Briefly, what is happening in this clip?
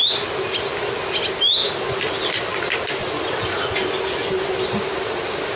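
A bird chirping.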